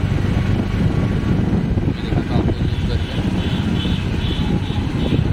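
Steady low rumble of a vehicle's engine and road noise, heard from on board while driving along a city street.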